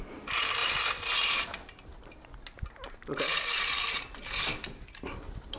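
Hand-crank cable hoist being cranked, its ratchet clicking rapidly in two bursts of a second or so each.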